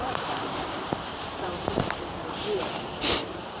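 Footsteps through the dry branches of a fallen pine tree: about four sharp twig snaps spread over the first two seconds, then a short rustle of branches and needles about three seconds in.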